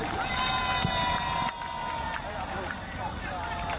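Several young voices shouting and yelling in long, high-pitched cries, with a single thump about a second in. The sound drops abruptly partway through, leaving quieter voices.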